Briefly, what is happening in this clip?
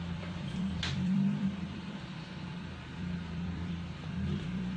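Sharp clicks and scrapes of a small screwdriver on the screws of a motorcycle's handlebar switch housing as it is being opened, a dozen or so scattered through, over a steady low engine rumble.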